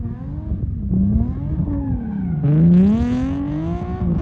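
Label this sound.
drift car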